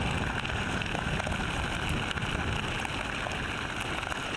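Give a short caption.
Silenzio 45 electric scooter riding, with wind on the microphone and tyre rumble from the gravel track.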